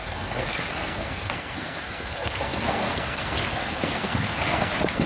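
Steady wind rumble on the microphone, with scattered sharp clicks and knocks that grow more frequent in the second half and are loudest about five seconds in.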